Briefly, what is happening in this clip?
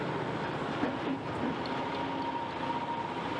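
Cat 352F XE hydraulic excavator's 12.5-litre Cat C13 ACERT diesel running under load as it digs with its bucket in demolition rubble, with a steady high whine and a few sharp knocks of stone and steel.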